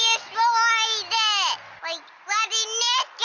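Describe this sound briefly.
A young child's voice singing or vocalising wordless, high held notes in a string of short phrases.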